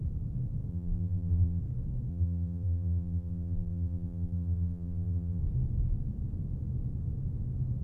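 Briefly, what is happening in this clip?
Car driving along a road: a steady low rumble of road and engine noise, with a few faint clicks and knocks.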